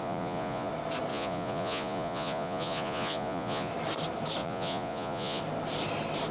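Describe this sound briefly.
A small hand-held scrubber rubbed over a hiking shoe's upper during cleaning.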